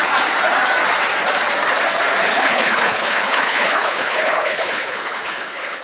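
Studio audience applauding, with laughter, the applause dying away over the last couple of seconds.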